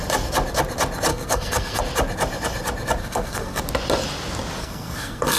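Chef's knife rapidly chopping cornichons on a wooden cutting board: fast, even knocks of the blade on the board, about five a second. The chopping stops about four seconds in, and the flat of the blade then scrapes briefly across the board to gather the pieces.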